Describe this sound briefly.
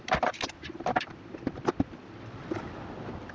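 Irregular clicks and knocks of plastic fan parts being handled and fitted together on a workbench.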